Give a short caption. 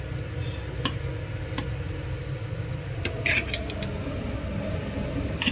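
A metal spoon scraping and clinking against a cooking pot as paneer is spooned into saag and stirred: a few short scrapes over a steady low hum.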